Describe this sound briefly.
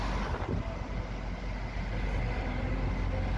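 Road and engine noise from inside a moving car in traffic: a steady low rumble.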